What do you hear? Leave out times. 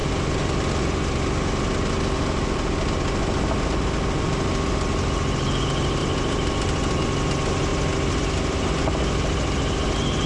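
Helicopter running with a loud, steady drone of engine and rotor, holding several unchanging tones over a constant rumble.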